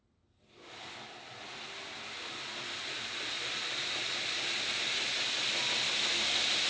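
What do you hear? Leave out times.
2x72 belt grinder with a 2 hp motor on a VFD, started in reverse: a click.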